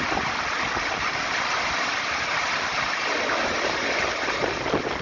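Stream water rushing steadily over and around rocks in shallow rapids, with low buffeting of wind on the microphone.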